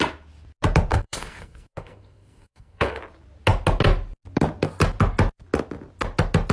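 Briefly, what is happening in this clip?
Hands slapping down hard on a paper mat, many sharp thuds in quick irregular clusters, some much louder than others.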